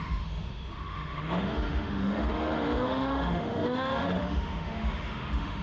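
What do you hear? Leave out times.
Fourth-generation Pontiac Firebird drifting: the engine revs up and falls back again and again while the rear tyres squeal in several long stretches of sliding.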